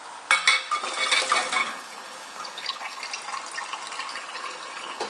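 Cooking water poured out of a saucepan through a metal colander into a stainless-steel sink as boiled chickpeas and potato slices are drained. It starts with a loud, sudden splash about half a second in, then runs on as a steadier, quieter pour.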